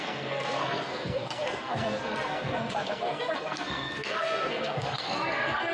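Badminton play in a large sports hall: sharp clicks of rackets hitting a shuttlecock and thuds of players' feet on the court, over a steady hubbub of voices.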